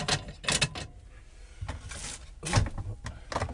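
Handling noises at a kitchen counter: a quick series of knocks and clicks, a short rustle about one and a half seconds in and a heavier knock about a second later, as a bottle of vegetable oil is picked up and its screw cap worked open.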